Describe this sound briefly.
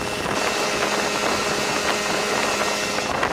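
An 8 hp outboard motor running at full throttle, driving an inflatable canoe at top speed, with bursts of rushing water and wind noise over its steady note.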